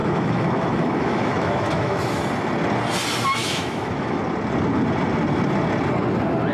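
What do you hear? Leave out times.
Heavy eight-wheeled military cargo truck's diesel engine running steadily and loud.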